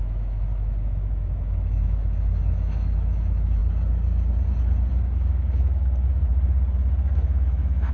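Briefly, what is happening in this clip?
Heavy diesel engines of snow-removal machines, a motor grader and a loader with a snow blower, running with a deep steady rumble that grows louder as they come closer.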